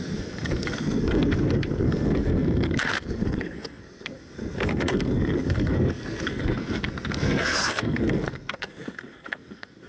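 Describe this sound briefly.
Wind buffeting a helmet-mounted camera microphone during a paraglider's final descent in strong gusty wind, with scattered knocks.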